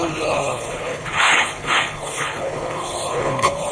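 Rhythmic slaps keeping time in a mourning recitation, typical of chest-beating. A sharp slap about one and a half seconds in is followed by a softer one about half a second later, with a faint voice holding a note near the end.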